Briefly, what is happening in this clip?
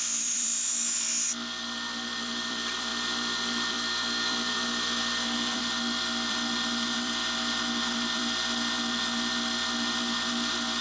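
Pedestal grinder running with a steady motor hum while a small cutting tool is ground against its wheel to re-form broken cutting edges. The high grinding hiss comes and goes several times as the tool is pressed on and eased off.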